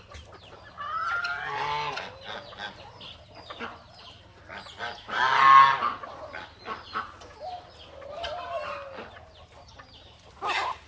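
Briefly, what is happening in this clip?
Domestic hens clucking in short, scattered calls.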